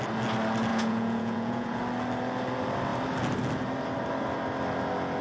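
BMW Z4 Coupe (E86) race car's straight-six engine pulling hard in one gear, its note rising slowly and steadily, heard from inside the stripped-out cabin over road and wind noise. A sharp click sounds about half a second in.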